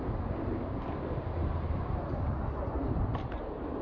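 Steady rush of wind buffeting the camera's microphone, with tyre and street noise underneath, as a downhill mountain bike rolls along a city street. A couple of faint clicks come about three seconds in.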